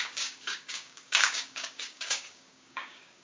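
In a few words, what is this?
scissors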